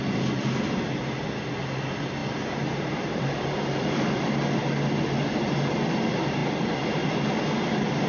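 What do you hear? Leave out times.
A train running past at close range, its wheels clattering over the rail joints, with a steady low drone throughout.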